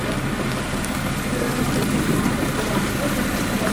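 Vehicle engines idling and running slowly on a snowy road, a steady low hum under even outdoor noise.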